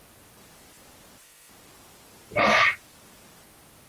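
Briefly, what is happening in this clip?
A person breathing out deeply and slowly in a qigong breathing exercise.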